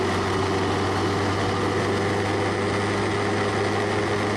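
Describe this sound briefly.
Onboard sound of a Skip Barber formula car's 2-litre engine running at low revs as the car slows.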